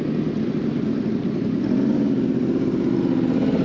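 Sport motorcycle engines running at a steady idle, loud and close.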